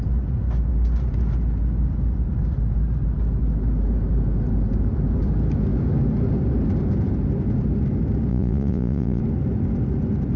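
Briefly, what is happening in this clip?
Cabin noise of a Boeing 737-900 on its landing rollout.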